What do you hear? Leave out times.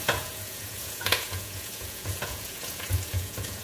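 Sliced onions and garlic sizzling in hot oil in a stainless steel pot, with a spatula scraping and clicking against the pot as they are stirred.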